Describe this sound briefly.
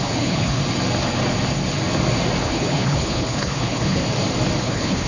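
Factory machinery running steadily: a continuous mechanical drone with a low hum underneath.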